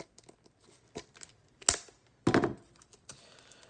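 Plastic shrink wrap crinkling and tearing as it is worked off a small metal card tin: a run of irregular sharp crackles, the loudest snap about two seconds in.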